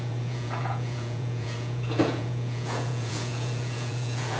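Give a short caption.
Dishes and cutlery clattering and knocking at a commercial dishwasher station over a steady low machine hum, with a few stretches of hiss.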